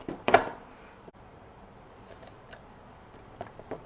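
Small handling sounds of hardware and tools on a wooden workbench: one short, louder knock about half a second in, then scattered light clicks and taps.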